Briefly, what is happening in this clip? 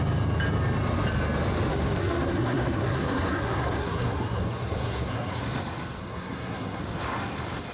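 BNSF freight train passing close by.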